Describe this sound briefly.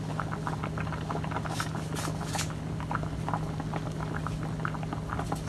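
Tofu soup at a rolling boil in a stainless steel stockpot.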